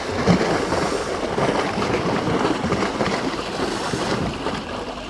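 Steady wind noise on the microphone with water lapping around a boat.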